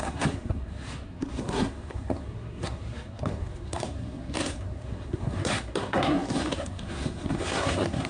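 Cardboard mailing box being handled and opened on a wooden tabletop: a string of short scrapes, taps and crinkles of cardboard and packing tape.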